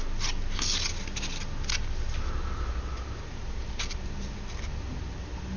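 Cardboard trading cards being handled in a small stack: a quick run of short papery scrapes and flicks as a card is slid from the front to the back, then one more flick about three and a half seconds in. A steady low hum lies underneath.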